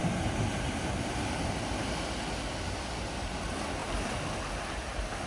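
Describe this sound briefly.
Vehicles driving through a flooded ford: rushing, splashing water with wind on the microphone, in several short clips cut together.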